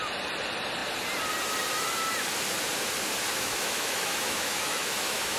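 Wide waterfall pouring over a long rock ledge: a steady rush of falling water, swollen by heavy rain, growing slightly louder about half a second in.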